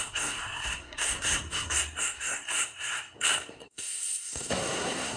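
Aerosol carb cleaner sprayed in a rapid series of short hissing bursts into the crankshaft's gland-nut threads. After a brief break near four seconds, a compressed-air blow gun hisses steadily as it blows the threads out.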